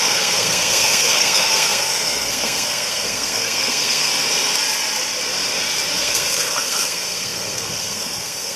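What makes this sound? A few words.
vehicle engine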